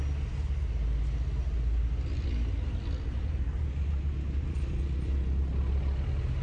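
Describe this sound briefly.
A jeepney's diesel engine and road noise, heard from inside the packed passenger cabin as a loud, steady low rumble while it drives.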